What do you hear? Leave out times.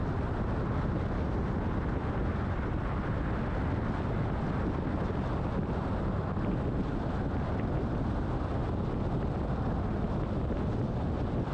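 A car driving steadily: road and wind noise, an even low rumble with no sudden events.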